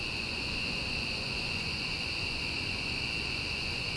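Steady evening chorus of insects, a constant high shrill pitch with a fainter, higher band above it, over a low rumble.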